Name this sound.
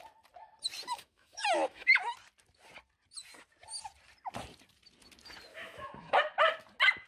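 dog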